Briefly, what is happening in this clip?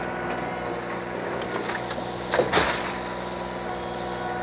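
Kubota diesel engine of a stand-on skid steer running steadily at half throttle while its bucket pushes a wrecked car over.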